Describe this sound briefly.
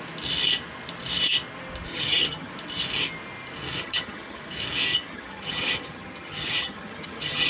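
A 7-inch triangular hand file rasps across the teeth of a Silky Sugoi pruning-saw blade held in a bench vise, sharpening the teeth.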